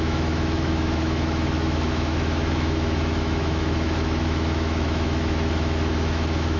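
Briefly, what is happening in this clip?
Single piston engine and propeller of a Robin DR221 light aircraft running steadily at climb power just after takeoff: a loud, even drone that does not change in pitch or level.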